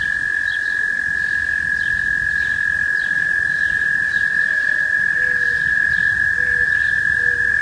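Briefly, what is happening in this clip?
Frogs calling.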